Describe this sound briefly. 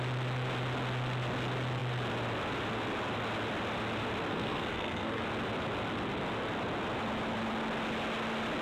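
Airflow rushing over the onboard camera of a gliding RC model glider.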